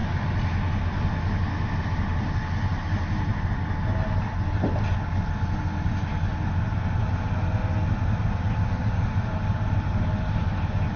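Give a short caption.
Diesel engines of a Cat 365B hydraulic excavator and a rigid dump truck running steadily under load while the excavator loads the truck.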